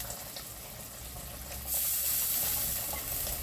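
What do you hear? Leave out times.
Coconut milk poured into a hot stainless-steel wok of beef stew, hissing loudly as it hits the pan and settling into a steady sizzling simmer.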